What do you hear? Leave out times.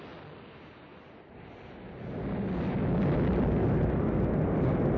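Rocket launch.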